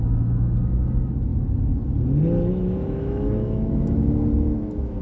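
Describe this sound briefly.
Porsche engine and road noise heard inside the cabin at a steady, easy pace.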